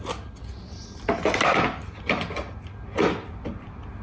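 Air filter and its plastic cover being refitted on a Honda roller mower's engine: a cluster of clicks and knocks about one and a half seconds in, then a single sharp click about three seconds in.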